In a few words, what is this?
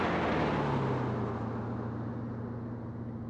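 car exhaust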